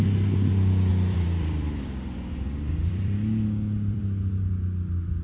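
Honda Acty mini truck with a Wirus Win aftermarket exhaust driving away just after passing by, its exhaust note fading. About one and a half seconds in, the engine pitch dips, then climbs again, settling into a steady, more distant drone.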